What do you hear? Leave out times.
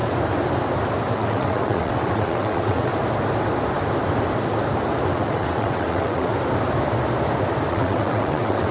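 Small waterfall spilling over rock ledges into a churning pool: a steady, even rush of falling water.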